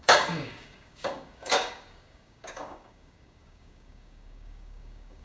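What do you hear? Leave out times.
Metal clanks and clinks of a wrench on the front brake caliper bolts of a Yamaha XMAX 250 as they are loosened.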